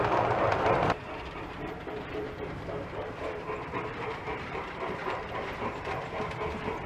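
G scale model freight cars rolling past on garden-railway track, wheels rattling on the rails. About a second in, the sound drops abruptly to a quieter, steady rattle with fine clicking.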